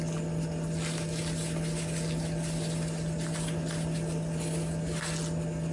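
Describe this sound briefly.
Steady low electrical hum, with faint soft rustling and fabric handling as small fabric booties are pulled onto a small dog's paws.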